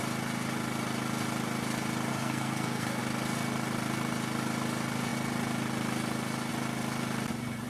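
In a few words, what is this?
lawn tractor engine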